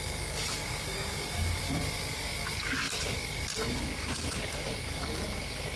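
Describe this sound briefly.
A few scattered clinks and knocks of a bowl and a steel ladle against steel cooking pots as cooked rice and potato curry are scooped.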